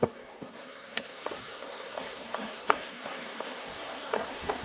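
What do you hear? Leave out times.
Honeybees buzzing steadily from a colony in a tree hollow, with a handful of sharp clicks and knocks as a knife cuts at the bark and comb beside the nucleus box.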